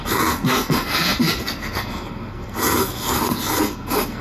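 Two people slurping cup-ramen noodles: a quick string of slurps in the first second and a half, then another run about three seconds in.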